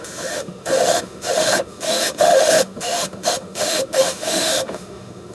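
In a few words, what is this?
cordless drill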